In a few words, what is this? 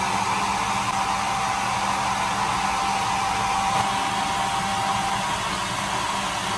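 cat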